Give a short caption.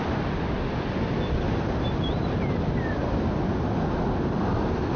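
Ocean surf breaking and washing up the beach: a steady rush of water noise.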